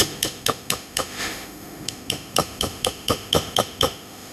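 Steel mallet gently tapping an osteotome in the olecranon, about four faint taps a second with a short pause between 1 and 2 seconds in, finishing an olecranon osteotomy. The taps are listened to for a change in tone that signals the bone is about to crack apart.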